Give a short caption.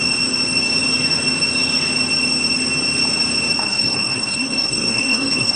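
Steady, unbroken drone of cicadas, one high-pitched tone over a low hiss.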